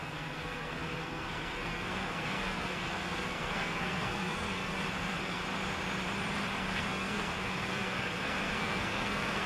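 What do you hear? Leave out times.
Jet ski engine running on the water over a steady rush of water and wind.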